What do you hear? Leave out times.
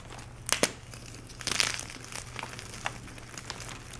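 Blocks of dyed chalk crushed and crumbled by hand, with soft crunches and sharp cracks at irregular intervals and crumbs and powder sifting between them.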